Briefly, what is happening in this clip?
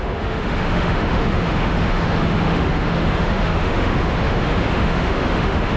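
Wind rushing over the microphone with the steady hum of a 2016 Honda Gold Wing F6B's flat-six engine cruising at highway speed.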